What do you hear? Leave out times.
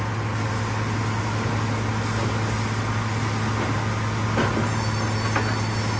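Sawmill conveyor machinery running with a steady low drone.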